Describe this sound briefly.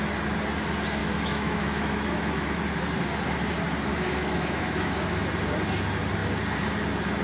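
Steady drone of a standing Thai passenger train's diesel engine idling, with a constant low hum and no change in pace, and voices on the platform mixed in.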